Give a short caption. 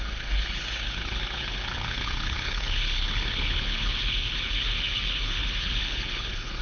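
Racing kart's engine heard from the driver's seat under hard driving, its revs climbing and falling again and again as it accelerates out of corners and backs off for the next. Underneath runs a steady low rumble and hiss.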